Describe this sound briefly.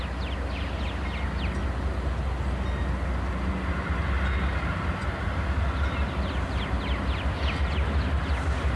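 GE Dash 9 diesel locomotive's V16 engine rumbling under load as it accelerates a freight train, growing louder as it approaches.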